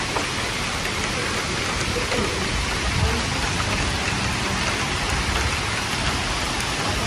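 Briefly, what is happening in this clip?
Steady summer rain falling, an even hiss of drops on surfaces.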